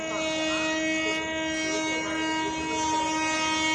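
Horn of an approaching Indian Railways locomotive sounding one long, steady blast, growing slightly louder toward the end.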